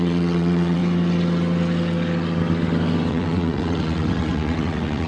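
A motor running steadily with a low hum, taking on a fast throb about halfway through.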